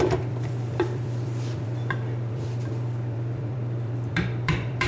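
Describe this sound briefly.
Brass-headed mallet striking the handle of a carving chisel, driving it into a nub of Jatoba (Brazilian cherry) left in the centre of a cutting board on a stopped lathe.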